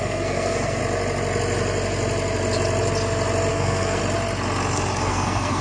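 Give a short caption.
An engine idling steadily with a low hum.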